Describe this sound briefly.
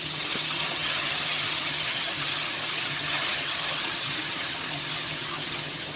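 Chopped tomato and onion-spice masala sizzling steadily in hot oil in a kadhai while a spatula stirs and scrapes it round the pan.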